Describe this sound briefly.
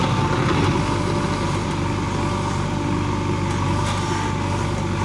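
JCB 3DX backhoe loader's diesel engine running steadily under load while the backhoe digs a trench.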